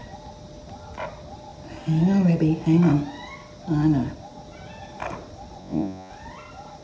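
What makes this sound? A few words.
chicken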